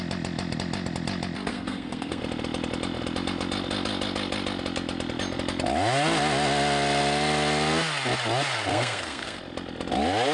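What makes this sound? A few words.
chainsaw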